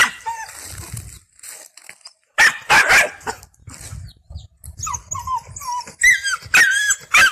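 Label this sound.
dog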